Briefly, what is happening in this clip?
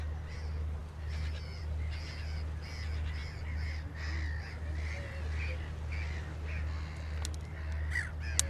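Birds calling now and then over a steady, slowly pulsing low hum.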